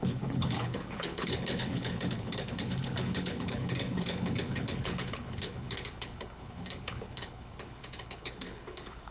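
Light metallic clicks and rattles of a transmission gear and hand tools being handled and adjusted, over a low steady hum that fades out about five and a half seconds in.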